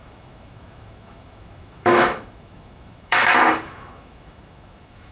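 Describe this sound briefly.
Three sharp metal-on-metal strikes of a hammer on a steel number stamp, punching a figure into a cast aluminium ingot. Each has a short ringing tail.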